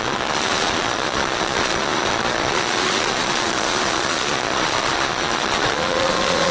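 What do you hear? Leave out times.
Radio-control Banana Hobby P-38's electric motors and propellers whining in flight under heavy wind rush over the onboard camera.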